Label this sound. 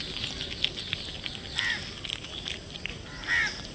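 cat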